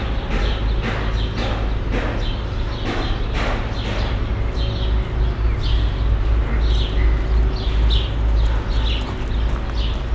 berlin: liberdastraße - the city, the country & me: construction site for a new supermarket
construction works
the city, the country & me: may 29, 2012